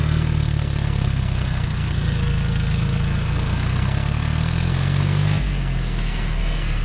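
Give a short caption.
John Deere 5050D tractor's three-cylinder diesel engine running under load while pulling a loaded trailer. Its pitch rises and falls several times as the engine works.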